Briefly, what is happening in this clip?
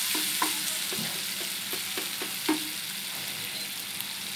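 Sliced onions, capsicum and tomato sizzling in oil in a kadai.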